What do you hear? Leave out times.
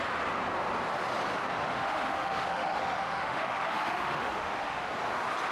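Steady motorway traffic noise from lorries and cars passing below: a constant hiss of tyres on the road with engine noise, swelling and easing a little as vehicles go by.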